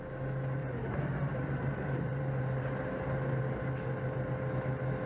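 Doosan 4.5-ton forklift's engine idling steadily, heard from inside the cab, with a low, even hum while a city bus passes close in front.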